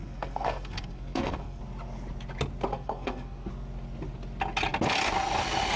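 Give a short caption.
Mechanics' tools working on a pickup truck's dashboard.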